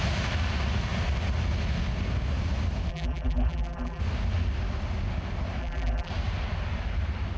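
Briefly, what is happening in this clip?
Boeing 757-200's twin Rolls-Royce RB211 turbofans at takeoff power as the jet accelerates away down the runway. A loud, steady deep rumble, with a high whine that fades as the aircraft draws away.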